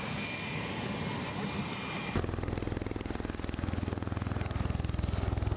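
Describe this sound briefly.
Jet engines of Blue Angels F/A-18 Super Hornets on a formation takeoff roll.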